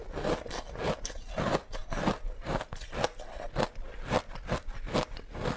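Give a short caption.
Biting and crunching through a ball of passion-fruit shaved ice.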